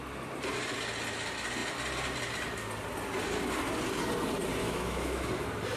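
Motor traffic running past on a busy street: a steady low engine hum with a rushing noise that grows louder about half a second in and peaks a few seconds later as vehicles pass close by.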